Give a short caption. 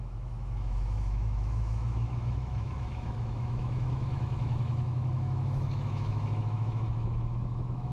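V8 engine of a 1964 Pontiac GTO tribute convertible running steadily under way, heard from the open cabin along with wind and road noise.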